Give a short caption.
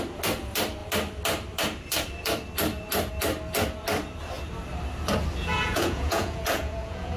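Small steel body hammer tapping a dent out of a car's sheet-metal panel.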